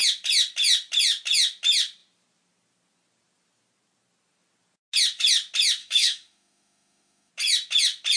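Rose-ringed parakeets screeching in three bouts of rapid, harsh calls, about three a second, each call falling in pitch. The first bout comes at the start, the others about four and a half and seven and a half seconds in.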